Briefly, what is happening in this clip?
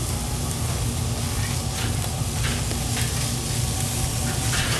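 Beef burger patties sizzling on a grill grate over hot coals, with a metal spatula now and then clicking and scraping against the grate.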